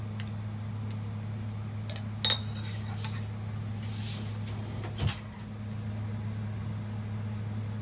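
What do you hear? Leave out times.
A steady low hum throughout, with a few scattered light clicks and taps of plastic spoons against a small ceramic bowl and dishes.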